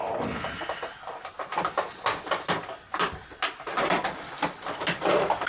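Clear plastic clamshell toy packaging crinkling and crackling as it is handled, with irregular sharp clicks while twist ties are worked loose.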